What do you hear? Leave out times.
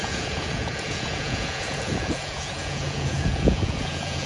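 Wind buffeting the microphone over a steady low engine hum.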